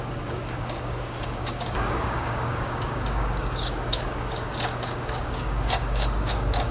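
Scattered light metallic clicks and taps as the wire hold-down clip is fitted back onto an inline glass bowl fuel filter and worked into place by hand, over a steady low hum.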